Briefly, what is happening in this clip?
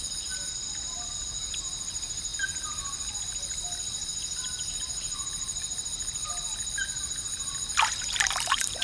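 Night insect chorus in tropical forest: a steady, many-layered high trilling drone, with small chirping calls repeating throughout.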